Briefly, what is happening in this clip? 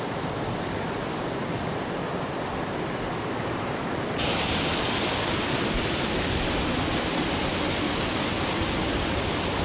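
Water pouring from a drainage culvert outlet over a low concrete drop into a ditch, a steady rushing splash.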